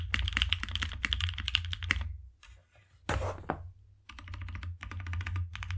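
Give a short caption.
Typing on a Geonworks F1-8X mechanical keyboard, with lubed MilkyTop Creamsicle switches on an aluminium plate in an O-ring gasket mount and GMK Froyo ABS keycaps.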